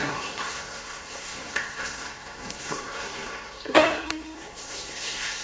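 Liquid poured and scraped from a bowl onto flour in a wooden kneading trough, a soft wet pouring sound. The bowl knocks once about three and a half seconds in, with a short ring after it.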